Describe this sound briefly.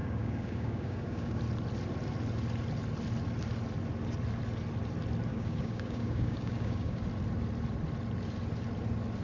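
Sailboat's auxiliary engine running at a steady speed, a constant low drone.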